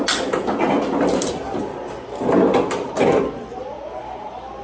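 A golf club striking a ball: one sharp click about a third of a second in, then two duller thumps around the middle.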